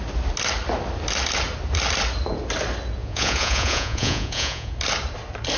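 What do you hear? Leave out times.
Several camera shutters clicking in rapid runs, many clicks overlapping, in clusters broken by brief pauses.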